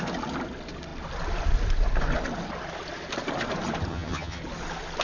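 Ocean water sloshing against the hull of a boat, with a low rumble that peaks about two seconds in and a few light clicks later on.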